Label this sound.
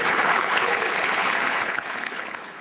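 applause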